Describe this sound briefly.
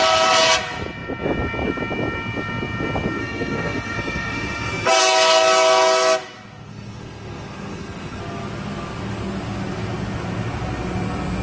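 Level-crossing warning bell ringing steadily as a freight train approaches.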